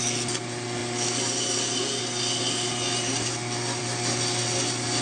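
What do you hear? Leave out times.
Bandsaw running steadily while cutting plywood, a cutting hiss riding over the motor hum and coming and going as the wood is fed through the blade.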